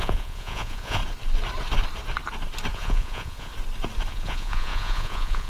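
Mountain bike ridden fast over a rough dirt trail: wind buffeting the microphone, with irregular knocks and rattles from the bike jolting over bumps, louder near the end.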